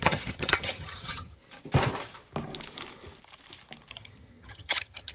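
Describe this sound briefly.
Foil trading-card packs and their packaging crinkling and tearing as they are handled and opened, with irregular crackles and sharp clicks.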